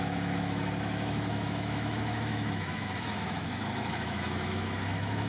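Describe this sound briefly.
Toyota 4x4's engine running under load as it crawls through deep mud.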